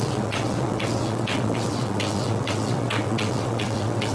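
Chalk on a blackboard: writing a long string of zeros and commas, each stroke a short sharp click, about two or three a second, over a steady low hum.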